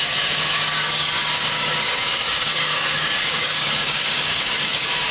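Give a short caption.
Bridge saw's large circular blade cutting through granite blocks.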